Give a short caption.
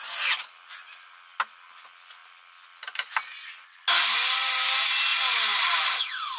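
Cordless drill running in a series of short bursts in pine boards.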